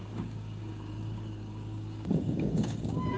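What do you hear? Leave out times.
Swaraj 744 FE tractor's diesel engine running steadily while hitched to a trolley loaded with soil.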